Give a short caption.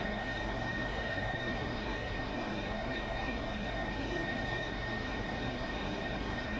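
Airbus H145 twin-turbine helicopter in steady cruise flight, heard from inside the cockpit: an unchanging turbine whine with several fixed high tones over a low rotor rumble.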